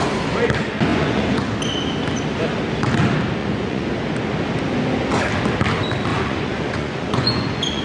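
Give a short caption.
A basketball bouncing repeatedly on a hardwood gym floor during dribbling and layup drills, with voices in the background.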